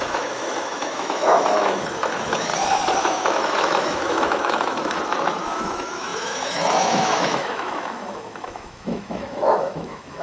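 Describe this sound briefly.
Brushless electric motors of a four-propeller EPP foam RC C-130 Hercules model whining as the propellers spin, the pitch rising and falling with the throttle as it taxis.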